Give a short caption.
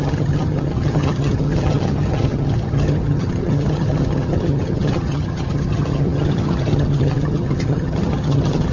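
Mitsubishi Pajero Mini driving on a gravel road, heard from inside the cabin: a steady low engine and road drone with faint scattered clicks of gravel under the tyres.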